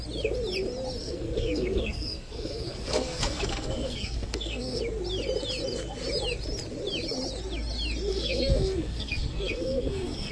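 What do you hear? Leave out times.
Several domestic pigeons cooing, a low wavering warble that never stops, with quick high chirps repeating above it.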